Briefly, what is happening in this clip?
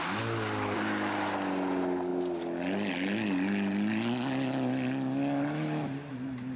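Rally-prepared VW Golf's engine revving hard on a loose dirt stage, its pitch climbing and dropping again and again with gear changes, with tyre and gravel noise under it.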